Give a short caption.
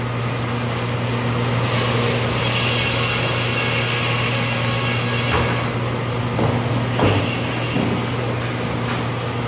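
Helle circular sawmill with top saw running, a steady deep motor hum throughout.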